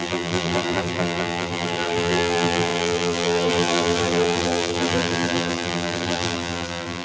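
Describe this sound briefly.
JR 205-series electric train pulling away from a station platform.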